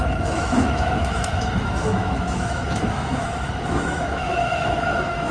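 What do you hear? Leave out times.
Inside a standing 285-series Sunrise Seto sleeper car: a steady hum of the car's onboard equipment with a low rumble and a few steady tones. Light footsteps and small knocks sound over it.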